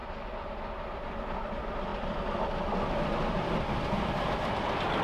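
Merchant Navy class three-cylinder Pacific steam locomotive 35018 British India Line and its train passing at speed. There is a steady rush of noise that grows louder as the engine goes by and its coaches follow close past.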